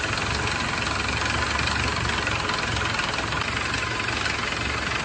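Ford Model A's four-cylinder flathead engine idling steadily.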